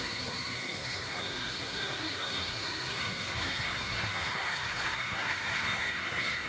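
Jet airliner's engines on landing: a steady roar with high, steady whining tones, growing a little louder near the end as the plane touches down and skids along the runway.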